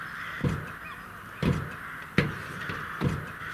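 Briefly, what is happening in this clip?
Crows cawing in the open air.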